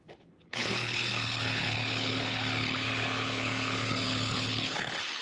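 Electric power tool running at steady speed with a constant hum, starting suddenly under a second in and running for about four seconds, then switched off and spinning down over about a second.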